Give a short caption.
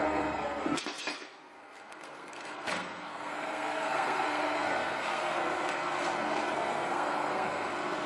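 Sugar paste slicing machine running with a steady motor hum.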